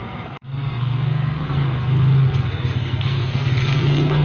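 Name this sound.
engine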